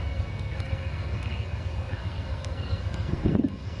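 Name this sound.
train horn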